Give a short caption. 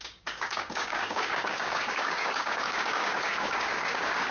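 Audience applauding. A few scattered claps come first.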